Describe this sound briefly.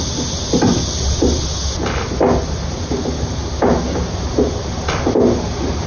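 Curtain being hung on a window rail.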